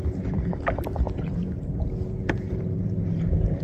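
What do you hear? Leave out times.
Wind rumbling on the microphone while small waves slap and knock against a plastic sit-on-top kayak hull, with a couple of sharper knocks.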